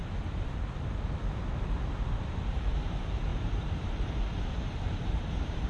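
Steady low rumble of wind buffeting the microphone, mixed with the distant running of truck engines in a large parking lot.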